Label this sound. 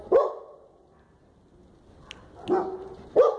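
dog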